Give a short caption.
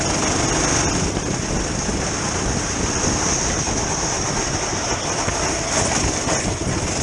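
Go-kart engine running at racing speed, heard onboard, over a dense rushing noise of wind on the microphone.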